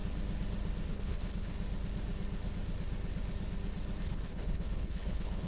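Low electrical hum from VHS tape playback, throbbing in a fast regular pulse of about seven a second, with a faint steady high whine over it.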